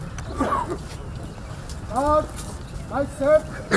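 A man's voice calling out a few short phrases, about two seconds in and again near the end, over low steady outdoor background noise.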